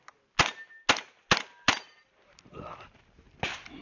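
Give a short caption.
AK-pattern semi-automatic shotgun fired in quick strings.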